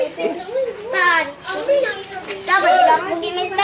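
Children's high-pitched voices talking and calling out, loudest about three seconds in.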